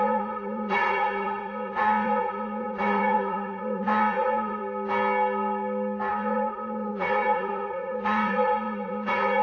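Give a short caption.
A large church bell from a seven-bell peal, swinging and ringing steadily.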